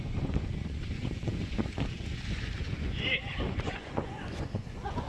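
Wind buffeting the microphone as a mountain bike descends a dirt trail, with tyre rumble and frequent knocks and rattles of the bike over bumps. A voice calls out just before the end.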